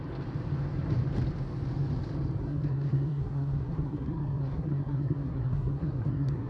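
Fiat Grand Siena car cruising at road speed, heard from inside the cabin: a steady engine hum over a continuous rush of tyre and road noise.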